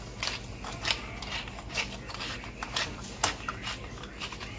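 Hand-twisted pepper grinder cracking black peppercorns: an uneven run of grinding clicks, about two or three a second.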